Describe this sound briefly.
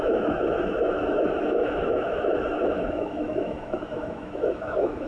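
Sonaline B pocket fetal Doppler picking up a fetal heartbeat at about ten weeks.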